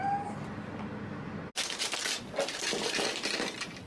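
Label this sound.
paper packaging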